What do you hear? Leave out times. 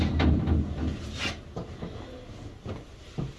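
A cloth rubbing and wiping glass shower panels and their frame, in stretches of scuffing broken by short taps and knocks against the enclosure.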